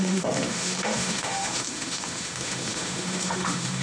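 Red onion pieces sizzling in hot oil in a frying pan, the first stage of a sauté: a loud hiss at the very start that settles to a steady, softer sizzle, with a few short clicks from a wooden spatula stirring them.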